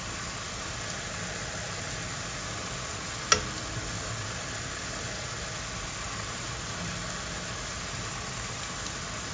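Steady, even sizzling of pork slices, konjac noodles and vegetables in a nonstick wok. A single sharp click about three seconds in, as metal tongs knock against the pan.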